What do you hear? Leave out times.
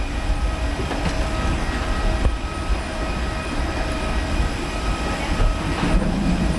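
Steady low rumble with a constant high whine from the machinery around a parked Airbus A321 airliner at its jet-bridge door.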